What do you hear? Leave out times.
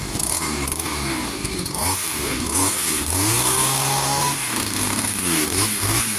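Petrol brush cutter engine driving a chainsaw attachment, revving up and down repeatedly while the chain cuts into a banana plant.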